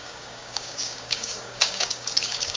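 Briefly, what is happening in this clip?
Tap water gurgling and spattering in a tornado tube, two plastic bottles joined neck to neck, as it is swirled into a vortex and drains from the top bottle into the bottom one.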